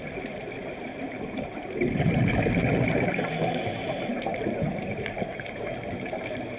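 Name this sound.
scuba regulator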